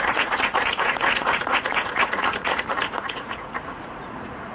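A small group of people applauding, the claps thinning out and dying away about three and a half seconds in.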